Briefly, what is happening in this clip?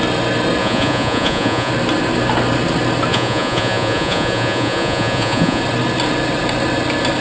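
Grand Rapids Model 560 surface grinder running with a steady hum and a low drone that pulses on and off, while its table is worked by hand.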